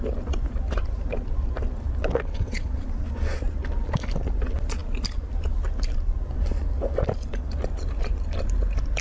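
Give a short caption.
A person eating soft, chilled, cream-filled buns (ice bread): bites, chewing and wet mouth smacks in irregular short clicks, over a steady low hum.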